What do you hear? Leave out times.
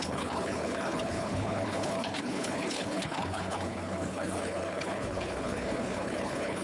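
Excavator diesel engine running with its hydraulics working, the low engine drone stepping up and down several times as the boom and bucket move.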